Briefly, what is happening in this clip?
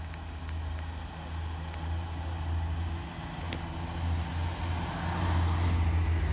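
Road traffic passing.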